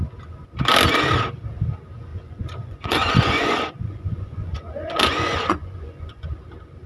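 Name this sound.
power wrench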